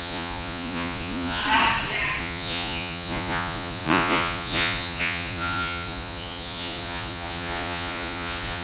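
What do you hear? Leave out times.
Steady, unbroken high-pitched drone of insects in the forest.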